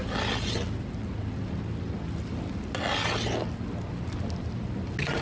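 Metal spatula scraping and stirring bubbling caramelised sugar in a large wok, in two rasping strokes. Near the end comes a sudden, louder crackling sizzle as the hot caramel is poured into a pot of liquid.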